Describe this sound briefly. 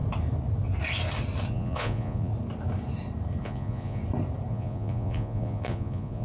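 Irregular light clicks and taps of hand tools at work on a car's windshield frame, with a few sharper knocks scattered through, over a steady low hum.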